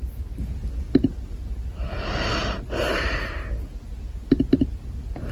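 A quiet room with a few computer mouse clicks, and a little under two and a half seconds in, a person's audible breath, a soft sigh in two parts.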